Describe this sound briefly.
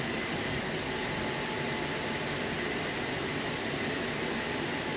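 WashTec SoftCare2 Pro rollover car wash gantry running its drying blowers over a car: a loud, steady rush of air with a faint high whine, unchanging throughout.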